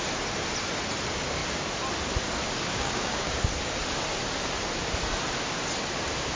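Steady field ambience dominated by a continuous high-pitched insect chorus that never varies, over a soft outdoor hiss with a few faint low bumps.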